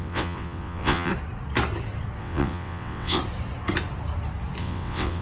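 A wooden post pounding wilted mustard greens down into a plastic bucket to pack them for gundruk fermentation, giving dull knocks about once a second at an uneven pace. Under them runs a steady low rumble, likely the propane burner under the wok.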